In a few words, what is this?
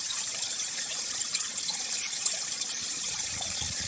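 water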